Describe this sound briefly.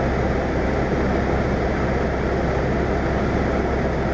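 Cessna 172's piston engine and propeller running steadily in cruise, heard inside the cabin as a constant loud drone.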